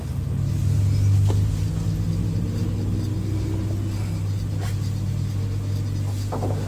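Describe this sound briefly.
Fingertips softly brushing and scratching close to the microphone, with a few light clicks, over a steady low hum.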